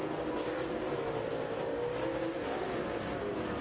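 Super Late Model dirt-track race cars' V8 engines running at speed down the backstretch: a steady, fairly faint engine drone whose pitch wavers slowly.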